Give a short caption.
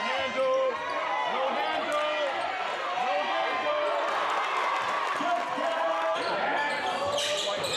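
Basketball game sound in a gym: the ball bouncing on the hardwood court amid players' and spectators' voices echoing in the hall.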